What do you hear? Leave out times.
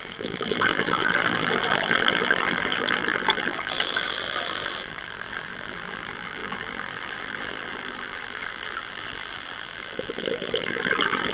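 A scuba diver breathing through a regulator, heard underwater: slow cycles of loud inhale hiss and exhaled bubbles rumbling, about four loud stretches, with a faint steady water hiss between them.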